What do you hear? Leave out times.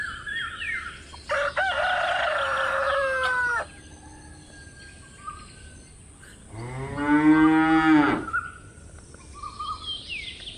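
Farm-animal sounds.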